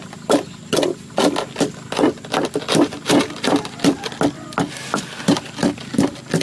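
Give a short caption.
Wooden pestle pounding in a stone mortar.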